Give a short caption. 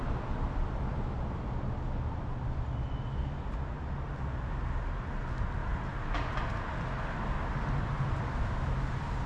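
City street traffic: a steady rumble of cars on the road next to the sidewalk.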